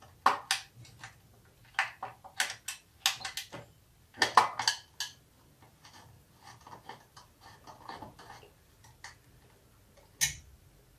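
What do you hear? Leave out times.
Irregular metal clicks, clinks and short scrapes of an Allen key and M4 bolts being worked by hand as a power supply unit is bolted to an aluminium extrusion frame upright.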